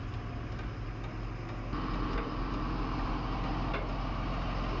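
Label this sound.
engine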